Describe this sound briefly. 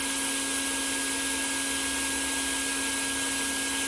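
Honeybee swarm buzzing at close range: a steady, unbroken drone pitched low, with no pauses.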